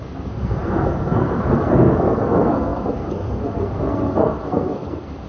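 Thunder rumbling and rolling for several seconds, swelling about half a second in and rising to several louder peaks as it rolls on.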